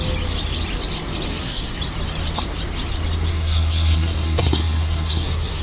swallows at the trees near Malá chuchle
Velká Chuchle, Czech Republic